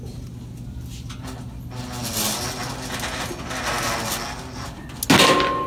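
Cockatoo rummaging among items on a metal store shelf: rustling and scraping from about one and a half seconds in, then a sudden loud clatter near the end with a ringing metallic tone that hangs on.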